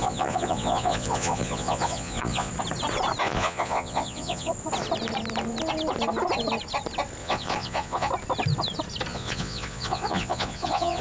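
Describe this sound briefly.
Chickens clucking in runs of quick, short clucks that come and go, with a few sharp knocks.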